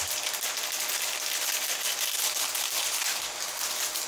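Scissors cutting open a plastic poly mailer, the plastic crinkling steadily as it is cut and handled, with a sharp click near the end.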